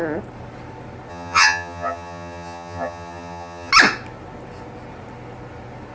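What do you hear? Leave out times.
Shih Tzu puppy yipping and barking in short separate calls, several of them falling in pitch.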